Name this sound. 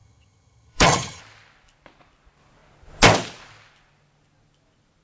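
rifle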